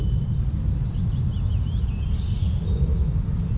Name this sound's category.
Soundscapes > Nature